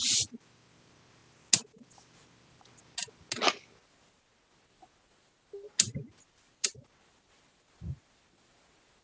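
Scattered sharp clicks, a couple of short rustles and a soft low thump near the end: small handling noises at a desk, picked up by a computer microphone.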